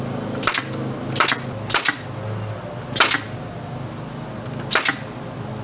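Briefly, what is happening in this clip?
Spring clamps snapping shut one after another onto the edge of a wooden wall frame.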